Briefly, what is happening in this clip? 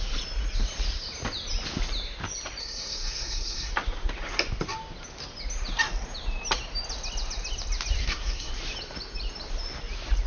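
Birds singing in short repeated phrases over a low rumble of wind on the microphone.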